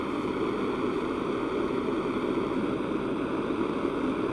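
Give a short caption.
Gas blowtorch flame hissing steadily as it heats an AA battery.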